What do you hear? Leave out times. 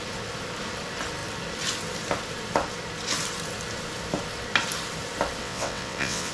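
A utensil stirring a thick, sticky mix of glutinous rice and caramelized sugar in a pan for biko, with irregular knocks and scrapes against the pan over a steady low hiss.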